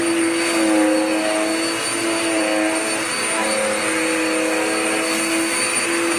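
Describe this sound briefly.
Dirt Devil Power Max upright vacuum cleaner running on carpet, sucking up broken chips. It gives a steady motor whine over a constant rush of air, and the pitch wavers slightly as it is pushed back and forth.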